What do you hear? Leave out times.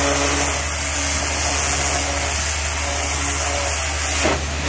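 Pressure washer running with a steady motor hum, its high-pressure water jet hissing and spattering against a boat's hull bottom and propellers.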